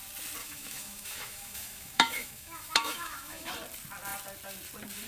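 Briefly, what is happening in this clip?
Fried rice being stirred and tossed in a hot wok with a metal spatula: metal scraping across the pan over frying sizzle.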